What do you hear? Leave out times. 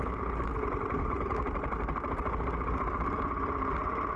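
KTM off-road dirt bike engine running steadily, heard close up from a phone camera mounted on the bike's handlebars as it rides slowly along a forest trail.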